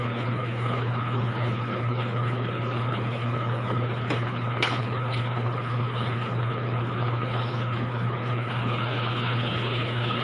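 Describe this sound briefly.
Steady mechanical hum like a fan or blower running, with a strong low drone and a faint steady whine above it. A few light clicks fall on it.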